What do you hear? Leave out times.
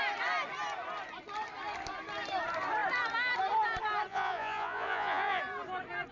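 A protest crowd shouting a slogan in unison.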